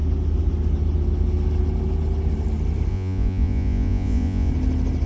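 Robinson R44 Raven I helicopter's six-cylinder Lycoming piston engine and rotor running steadily on the ground, heard from inside the cabin as a loud, even low drone with a faint steady whine above it.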